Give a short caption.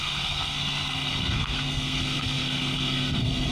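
Outdoor ambience dominated by wind buffeting the microphone.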